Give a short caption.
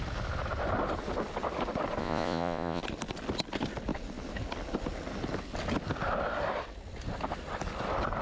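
Mountain bike riding fast down a rough trail.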